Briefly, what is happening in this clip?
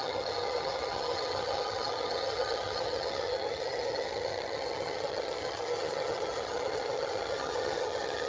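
Small electric motors of RC model excavators whining steadily while they work, with a light mechanical rattle.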